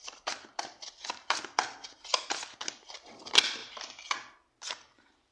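Tarot cards being shuffled and handled: a quick, irregular run of card flicks and snaps, several a second, that stops about five seconds in.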